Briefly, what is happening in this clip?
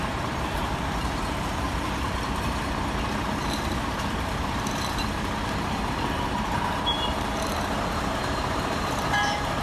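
Fire apparatus diesel engines idling with a steady low rumble, broken by two hisses.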